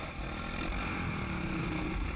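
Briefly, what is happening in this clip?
Enduro dirt bike engines running and revving up and down in short bursts as the bikes pick their way over rocks.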